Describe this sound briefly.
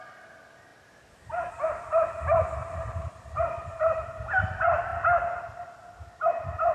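Rabbit-hunting beagles baying on a chase, a quick string of short calls.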